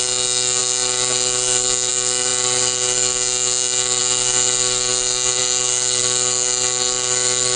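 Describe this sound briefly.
AC TIG welding arc on aluminum, a steady unbroken buzz at one constant pitch with a hiss on top: the sound of the arc's AC frequency while it welds a vertical-up fillet.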